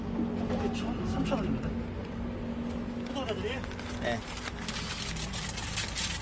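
A steady low mechanical hum with a few short fragments of a voice. From about four and a half seconds in, a crackling hiss with quick rustles and clicks joins it.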